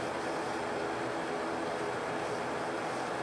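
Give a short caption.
Cabin noise of an ATR 42-300's turboprop engines and propellers heard from inside the cabin, a steady drone with humming tones and no rise in power while the plane is on the ground before its takeoff run.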